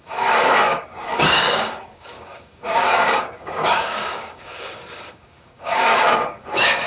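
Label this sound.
breathing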